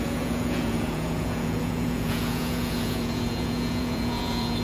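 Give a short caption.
A 1998 Anderson Stratos WFD CNC router, with its 10 horsepower spindle, running a job on a solid-wood door panel: a steady machine hum with two low tones and the whir of cutting.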